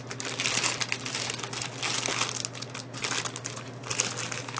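Clear plastic packaging bag crinkling and rustling as a wrapped fabric storage bin is handled, in irregular crackles.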